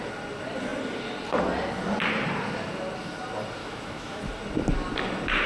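Billiard cue tip striking the ball with a sharp click about a second in, followed less than a second later by a second click as the ball makes contact on the table, then a few faint ball clicks near the end, with quiet hall ambience between.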